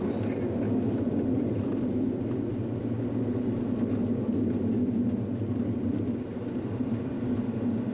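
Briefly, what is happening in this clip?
Inside the cabin of a small single-engine propeller airplane landing.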